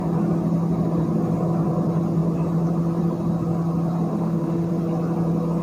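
A steady low hum with a faint even hiss, unchanging throughout, with no distinct knocks or clinks.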